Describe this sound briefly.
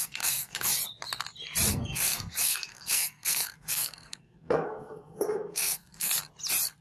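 Angle grinder grinding down the cast brass guard of a chopper.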